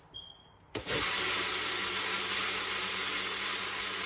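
A knock, then about a second in an electric countertop blender starts and runs steadily at full speed, blending a smoothie.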